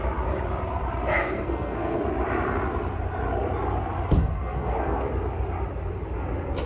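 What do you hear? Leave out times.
Aircraft flying overhead.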